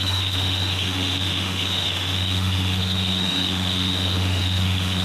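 Insects trilling in a steady high-pitched chorus of fast pulses, over a steady low hum.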